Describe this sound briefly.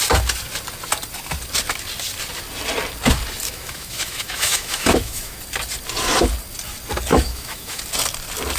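Dry leaf litter and twigs rustling and crinkling, with many irregular sharp snaps and crackles.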